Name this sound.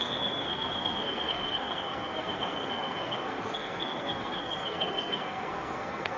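birds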